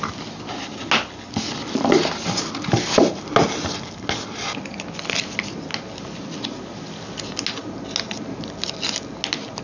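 Instant stir-fry noodles tipped and scraped out of a cup onto a ceramic plate with chopsticks, with irregular clicks and scrapes. A plastic sauce sachet then crinkles as runny Sriracha sauce is squeezed out over the noodles.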